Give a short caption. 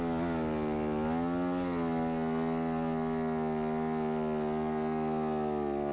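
Yamaha WR250F's single-cylinder four-stroke engine at full throttle under load climbing a sand hill.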